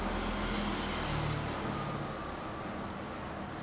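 Steady background rumble and hiss with a faint low hum, holding level throughout and easing slightly toward the end.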